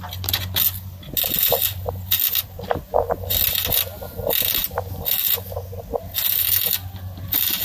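Stick welding on the steel cutting header of a Kubota combine harvester: the arc crackles and sizzles in short bursts, striking and stopping several times, over a steady low hum.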